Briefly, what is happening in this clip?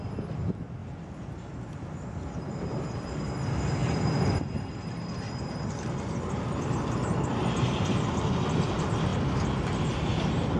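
Trams running past on street track: a steady rumble of wheels on the rails, with a few brief high-pitched squeals.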